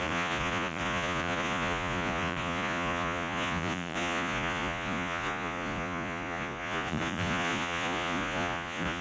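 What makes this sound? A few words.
water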